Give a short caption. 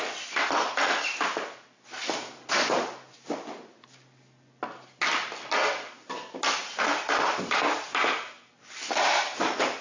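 Hockey pucks being shot one after another off a plastic shooting pad: sharp clacks of the stick blade on the puck and scraping of the blade on the pad.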